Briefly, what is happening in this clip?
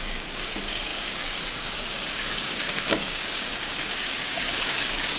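Steady rush of falling water from a small waterfall spilling over a stone wall, heard in several shots.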